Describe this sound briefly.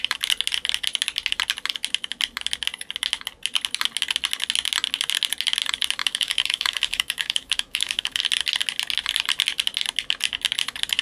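Fast, continuous typing on a custom mechanical keyboard (Metakey TENET70) with lubed and filmed Alpaca v2 linear switches, a PC plate and GMK keycaps.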